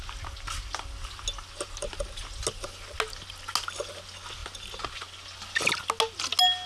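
A thin stream of liquid poured from a plastic squeeze bottle into a glass bowl, with scattered small clicks and drips. Near the end a metal spoon knocks against the glass bowl several times, and one clink rings briefly.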